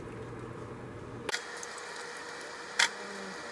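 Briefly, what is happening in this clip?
Serving utensils knocking and scraping against a metal stockpot and lid as seafood is lifted out of the broth.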